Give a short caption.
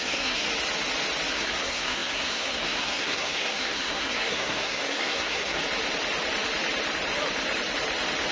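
Steady, unchanging machine noise from the sawmill running, with no cutting heard.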